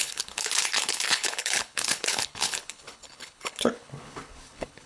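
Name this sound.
card pack wrapper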